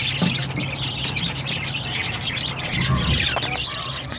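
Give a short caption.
Dense, unbroken chorus of many caged small birds, canaries among them, chirping and twittering all at once.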